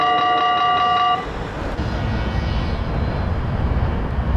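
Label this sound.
crossing bell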